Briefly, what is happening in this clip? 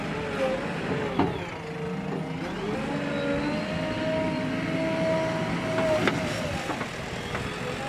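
JCB 3DX backhoe loader's diesel engine running under working load, its pitch rising and falling as the hydraulics move the buckets, with a few sharp knocks.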